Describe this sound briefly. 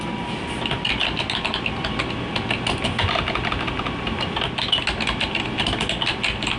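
Typing on a computer keyboard.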